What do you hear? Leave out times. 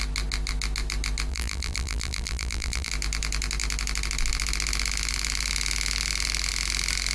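Super EZ graver hand-engraving handpiece with a 98-degree carbide cutter striking into 304 stainless steel.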